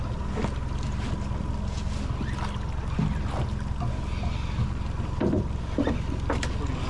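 Boat engine running steadily at idle, a low hum with a thin steady tone above it. About two seconds before the end come four short knocks, a little over half a second apart, the first the loudest.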